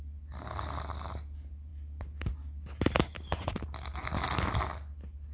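Toddler snoring through a nose blocked by a cold: two long, noisy snores about three and a half seconds apart. Between them comes a cluster of sharp clicks and knocks, the loudest sounds, over a steady low hum.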